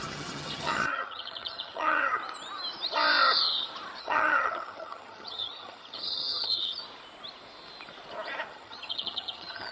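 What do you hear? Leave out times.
Wild birds calling.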